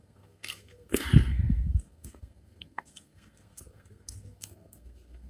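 Multimeter probe tips scraping and clicking on the metal terminals of a refrigerator thermostat, with a rustling scrape about a second in and scattered small clicks after it. No continuity beep sounds: the switched-off thermostat's contacts are open.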